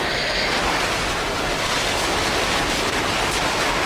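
Soft rustling of a crinkled heko obi sash as its bow loops are fluffed out by hand, a few faint brushes over a steady background hiss.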